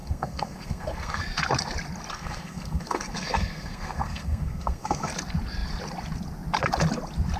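Seawater lapping and splashing at a boat's side as a hand holds a snook in the water, with a low steady rumble underneath. Scattered small splashes come through, the strongest near the end.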